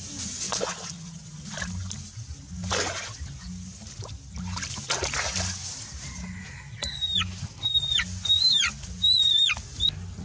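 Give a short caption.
A chicken calling.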